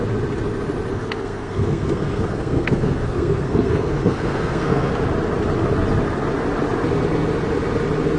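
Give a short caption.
Truck engine running steadily while driving, heard from inside the cab along with road noise and a few light rattles.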